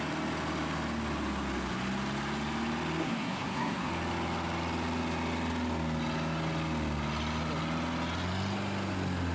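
Engine of a small tracked rice-hauling carrier running loud and steady as it drives down a bank into the paddy field, its pitch rising and falling a few times as the driver works the throttle.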